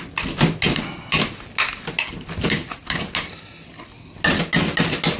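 Metal utensils clacking and scraping against the side of a metal pot while potatoes are mashed and stirred: a long-handled spoon and then a wire potato masher. The knocks come several times a second, pause briefly near the middle, then come fast and loud near the end.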